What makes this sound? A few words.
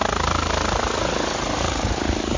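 helicopter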